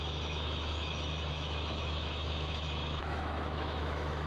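Truck-mounted borewell drilling rig running steadily, a deep engine drone under a loud rushing hiss of air and water blowing up out of the bore, the sign that the well has struck a high water flow. The highest part of the hiss eases about three seconds in.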